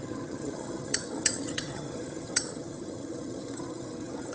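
A metal spoon clinks sharply against a pan about five times, irregularly spaced, over a steady low hum.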